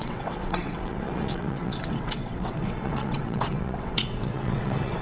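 Close-miked mouth sounds of a person eating soft dumplings: wet chewing and biting with many sharp smacking clicks, over a steady low hum.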